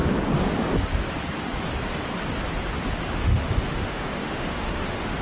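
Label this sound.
ambient noise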